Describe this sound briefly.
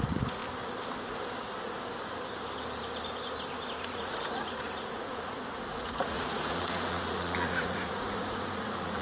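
A honeybee swarm buzzing steadily.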